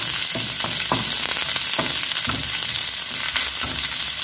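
Chopped onion sizzling in olive oil in a non-stick frying pan, stirred with a wooden spoon that knocks and scrapes against the pan again and again.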